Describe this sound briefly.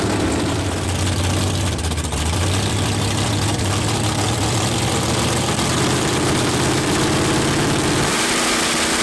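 A Fox-body Ford Mustang drag car's engine runs at the line, holding a steady rumble with a couple of brief blips.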